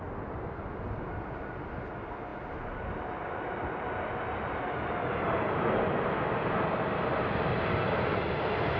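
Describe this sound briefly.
Boeing 747-8 freighter's four GEnx jet engines on landing approach, the jet noise building to its loudest as the aircraft passes low and fading after.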